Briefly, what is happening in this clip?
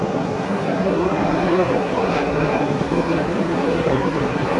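A jet airliner's engines rumbling as it flies over.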